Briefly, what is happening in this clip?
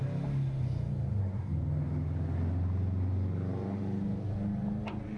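A motor vehicle's engine runs close by.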